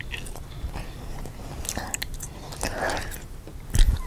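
Close-miked chewing, wet clicks and smacks of a mouth at a clip-on microphone, with one louder bump about four seconds in.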